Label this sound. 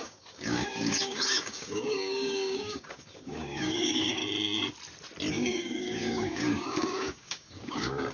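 pig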